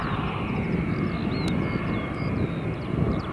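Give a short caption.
Boeing 747-400 jet engines running at low thrust as the jumbo taxis and turns, a steady rumble with a thin, steady high whine. Short high chirps sound throughout over the engine noise.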